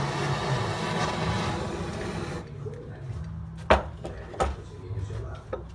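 Handheld gas torch hissing steadily as it heats a warped carburetor part, shut off abruptly about two seconds in. Then a few sharp metal knocks as tools are handled on the workbench.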